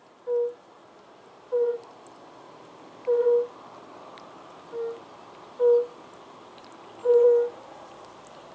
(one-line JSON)
{"date": "2022-07-10 18:10:00", "description": "Pakalnės, Lithuania, European fire-bellied toads in small pond. Drizzling rain.", "latitude": "55.43", "longitude": "25.47", "altitude": "159", "timezone": "Europe/Vilnius"}